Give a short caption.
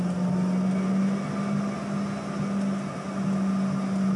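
An airliner's engines heard from inside the cabin, running with a steady hum while taxiing.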